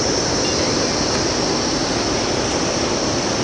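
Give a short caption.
Steady outdoor noise: wind rumbling on the microphone under an even high hiss, with no distinct events.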